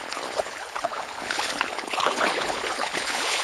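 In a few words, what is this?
kayak paddle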